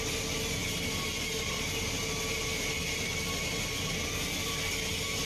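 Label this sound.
TIG welder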